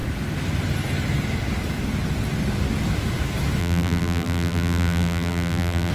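Heavy rain on a city street: a steady hiss of rain and wet-road noise, with the low hum of motor traffic.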